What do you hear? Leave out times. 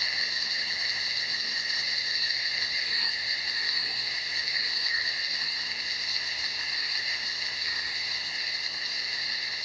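Night-time chorus of crickets and other insects, a steady high-pitched trilling with a fast even pulse.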